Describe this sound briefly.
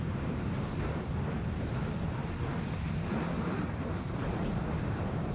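Jet ski running steadily at speed: a constant low engine note under heavy wind noise on the microphone and rushing water from the hull and spray.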